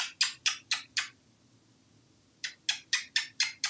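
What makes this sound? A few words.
clicks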